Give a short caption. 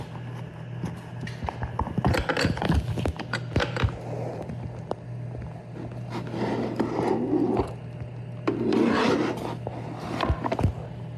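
Handling noise from toys: scattered clicks, taps and scrapes, with a couple of short rubbing stretches, as a toy pizza and a hand puppet are moved about on a toy shelf, over a faint steady hum.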